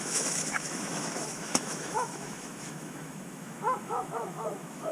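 Dry scrub brushing and rustling, with a sharp snap about one and a half seconds in, then short repeated animal calls: a single call, then a quick run of four or five calls about three and a half seconds in.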